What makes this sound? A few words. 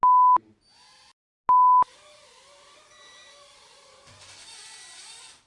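drone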